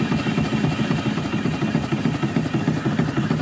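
Small multi-cylinder vertical steam engine running steadily under light steam, a rapid, even beat of exhaust and valve gear with mechanical clatter.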